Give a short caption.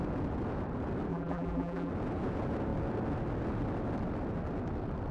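A vehicle driving along a road: steady engine and road rumble, with the engine's pitch shifting now and then.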